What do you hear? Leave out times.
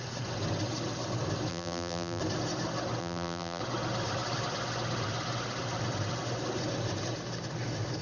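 Power drill running steadily, boring a half-inch hole through stacked curly maple handle blocks.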